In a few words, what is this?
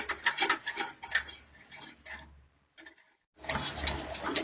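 whisk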